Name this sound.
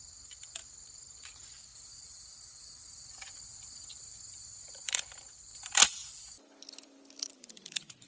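shotgun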